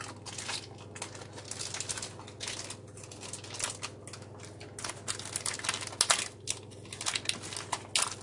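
Plastic packaging bag being crinkled and torn open, irregular crackling rustles throughout.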